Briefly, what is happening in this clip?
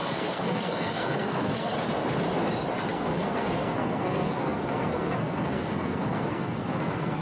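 A JR East E129 series electric train passing close by, its wheels clicking and clattering over the rail joints.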